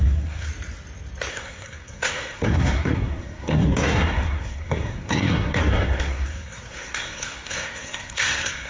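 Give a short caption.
Exhibition drill team's rifles slapped, thumped and handled in unison, sharp echoing slaps and thuds in a large gym.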